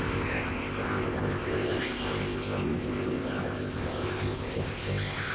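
Heavy road traffic: diesel trucks passing close by, a steady low engine drone with tyre and road noise, the low rumble growing heavier about one and a half seconds in.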